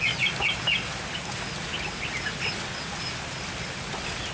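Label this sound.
bulbul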